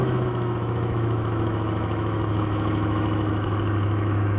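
2020 C8 Corvette Stingray's 6.2-litre LT2 V8, breathing through an aftermarket (non-stock) exhaust, just fired up on a warm-ish restart. It flares loudly at the very start, then settles into a steady idle.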